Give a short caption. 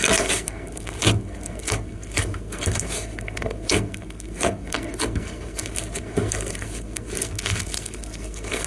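Glossy slime with small beads mixed in being squeezed, stretched and poked by hand, giving sticky clicks, pops and crackling.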